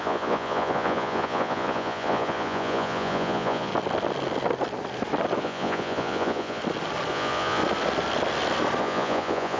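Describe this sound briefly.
Honda CB1300 motorcycle's inline-four engine running under way, its revs rising a few times as it pulls out of bends. Heavy wind rush on the handlebar-mounted microphone runs over it.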